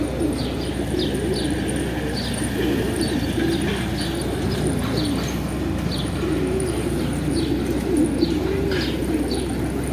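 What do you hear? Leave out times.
A flock of domestic Van pigeons cooing continuously in a low, warbling murmur, with many short high chirps over the top.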